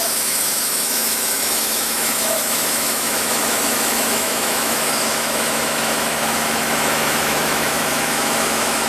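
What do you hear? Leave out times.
Wood-Mizer portable band sawmill running at a steady high engine speed, its band blade cutting through a maple log.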